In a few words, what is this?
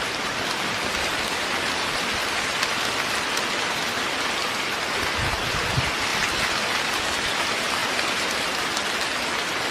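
rain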